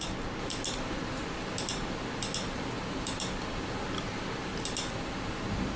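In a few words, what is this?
computer mouse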